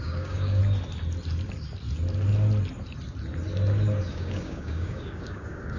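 Cats eating dry food, with small crunching clicks, over a low hum that swells about every second and a half.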